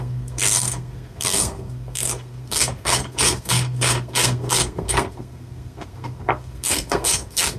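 Hand ratchet with a T40 Torx bit clicking as it backs out the windshield mount bolts: a run of sharp clicks about two or three a second, a pause of about a second and a half, then a quicker run near the end.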